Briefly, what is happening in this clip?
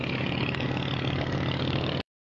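Vehicle engines and wind noise on the road. First the 1926 BMW R42's engine running under wind on the microphone.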